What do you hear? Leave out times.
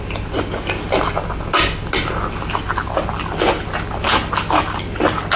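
A person chewing and crunching food close to the microphone: irregular crisp crunches and mouth clicks.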